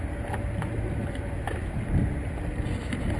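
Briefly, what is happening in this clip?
Outdoor marina ambience: wind rumbling on the microphone under a steady low hum.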